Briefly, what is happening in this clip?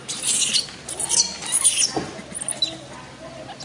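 Newborn long-tailed macaque crying in a rapid series of short, high-pitched squeals.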